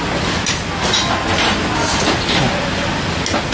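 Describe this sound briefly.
Hot deep-fryer oil sizzling around slabs of handmade fish cake, with frequent sharp pops and clicks as the oil spatters and metal tongs touch the steel draining rack. A low steady hum runs underneath.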